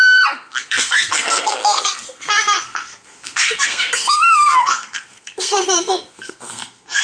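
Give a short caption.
Young children laughing and squealing during rough play.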